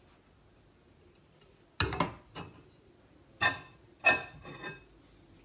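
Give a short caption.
Kitchenware clattering.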